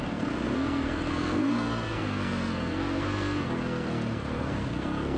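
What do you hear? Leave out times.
Dirt bike engine running under way on an off-road trail, the revs rising and falling constantly with the throttle, with occasional knocks and rattles.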